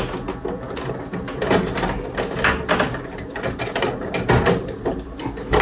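Scattered small clicks and taps of hand work at a combi boiler's wiring plug, a screwdriver and cable being handled as wires are fixed into the terminals. Two sharper knocks stand out, one just under four and a half seconds in and one near the end.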